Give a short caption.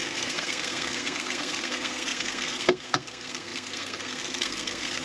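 Bacon, onions, noodles and eggs sizzling steadily as they fry in margarine in a pan, over a steady low hum.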